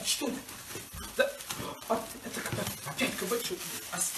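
Plastic bag and wrapper rustling and crinkling, with irregular small clicks and scrabbling as a pet roots in a shopping bag.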